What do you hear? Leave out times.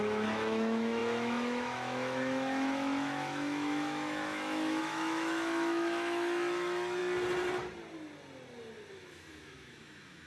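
Toyota 2GR-FE 3.5-litre V6 at wide-open throttle on a chassis dyno, its exhaust open at the unbolted Y-pipe, rising steadily in pitch to redline.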